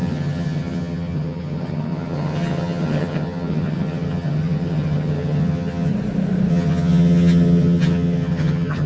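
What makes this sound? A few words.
road traffic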